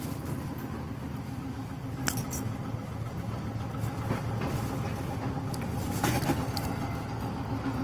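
Steady low hum of a railway passenger train, with a few faint clicks and knocks scattered through it.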